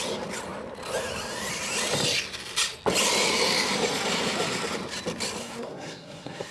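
Radio-controlled monster truck running hard on a dirt track, its motor and gears rising and falling with the throttle and its tyres scrabbling through loose dirt. There is a sharp knock about two and a half seconds in.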